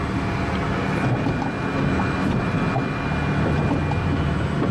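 Steady mechanical hum and rumble, with a few faint clicks.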